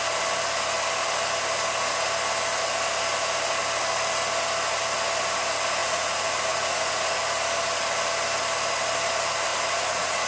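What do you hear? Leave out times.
An 8mm film projector running: a steady motor whir and fan hiss with a constant high whine that does not change.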